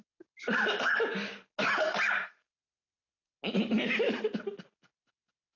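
A person laughing in four short bursts, the last one choppy.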